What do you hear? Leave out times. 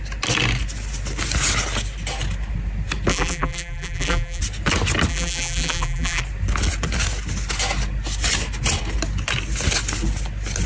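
Cardboard packaging and paper inserts being handled: repeated rustling, scraping and small clicks of card and paperboard.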